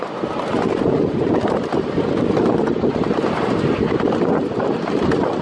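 Ride-on miniature railway cars running along the track with a steady low rattle, and wind on the microphone.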